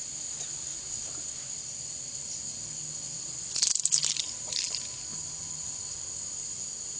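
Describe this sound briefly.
A chorus of crickets chirring steadily.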